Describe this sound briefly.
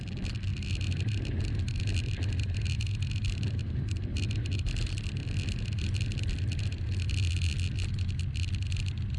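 Steady wind rumble on the microphone of a bicycle-mounted camera, mixed with tyre noise on the road while riding.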